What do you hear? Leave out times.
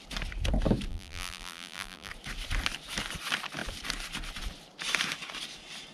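Rustling and crinkling of a plastic zip bag and foam meat tray under gloved hands, with rubbing and small crackles as herbs are pressed onto raw meat and rosemary is stripped from its stems.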